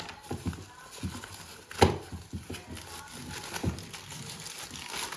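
Irregular knocks and thumps of a tripod in a nylon carry bag being handled and set against a wooden floor, with light fabric rustling; the loudest knock comes a little past one and a half seconds in.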